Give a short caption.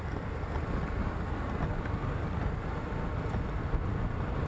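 Small single-cylinder four-stroke motorcycle engine running steadily while riding along a dirt track, with wind buffeting the microphone.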